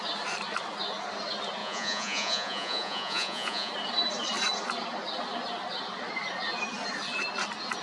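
Several songbirds singing together, many short overlapping chirps and phrases. Three sharp clicks fall at about a half, four and a half and seven and a half seconds in.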